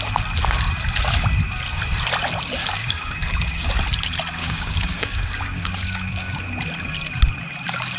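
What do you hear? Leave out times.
Small waves lapping at a lakeshore.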